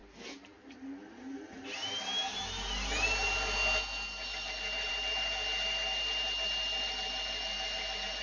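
Cordless drill whirring briefly, then a bench grinder starting about one and a half seconds in, its whine rising and settling to a steady high pitch over a low motor hum. A transfer-punch blank spun in the drill is ground to a point against the wheel.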